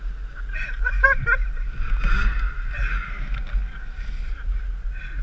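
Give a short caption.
Snowmobile engine running steadily at idle.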